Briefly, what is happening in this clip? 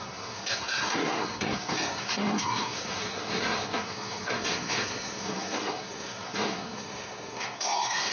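Kitchen clatter: metal utensils and dishes clinking and knocking at irregular moments, some strikes ringing briefly, over a steady low hum.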